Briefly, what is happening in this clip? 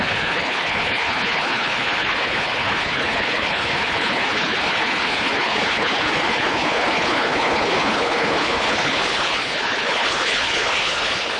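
A passenger train of coaches running past along the platform track: steady wheel-on-rail noise that builds as the train comes in.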